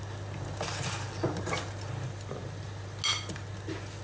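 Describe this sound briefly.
Chunks of squash tipped off a plate into a stainless steel pot of hot water.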